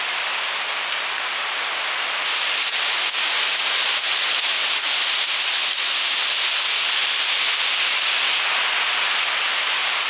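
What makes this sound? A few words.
hummingbird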